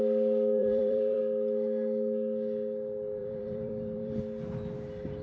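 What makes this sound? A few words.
church bell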